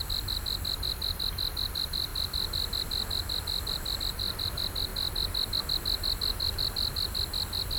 汐止公園, Xizhi Dist., New Taipei City - in the Park
Insects sounds, Frog calls, Traffic Sound
Sony PCM D50 + Soundman OKM II
New Taipei City, Taiwan, 29 June 2012